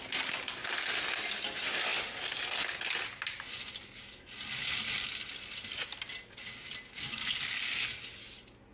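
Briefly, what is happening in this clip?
Dry edamame pasta rattling and clinking out of a crinkly plastic bag into a stainless steel saucepan.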